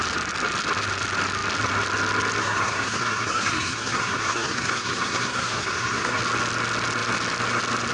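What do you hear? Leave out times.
Formula RP1 single-seater race car's engine running steadily at speed, heard from the open cockpit. Its low hum shifts in pitch a few times.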